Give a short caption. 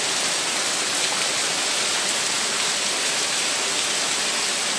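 Heavy rain and rushing water, a steady dense hiss.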